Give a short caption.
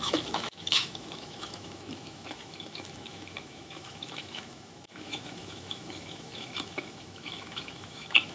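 Close-miked chewing and biting: wet mouth sounds of eating spaghetti and almond-flour fried cod, with many small clicks and smacks and a bite into a piece of the fried fish.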